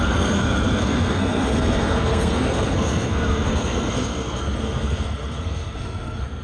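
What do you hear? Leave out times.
R211A subway train accelerating: its propulsion whine rises in pitch in several stepped glides over a steady rumble of wheels on rail.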